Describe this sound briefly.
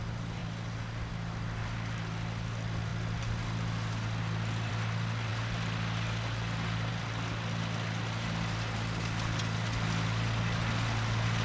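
1948 Farmall Cub's four-cylinder flathead engine running steadily under load, driving its mid-mounted mower through cut brush.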